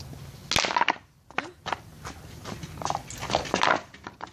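Kick scooter's small wheels rolling and clattering over rough concrete, with knocks and rattles that grow louder near the end. A single sharp clack about a second in.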